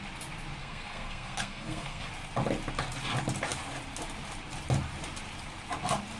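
Hands kneading a soft, wet dough of semolina, flour and palm pulp in a stainless-steel bowl: irregular squishing and scraping, with a few knocks against the bowl. The two sharpest knocks come about two and a half and four and a half seconds in.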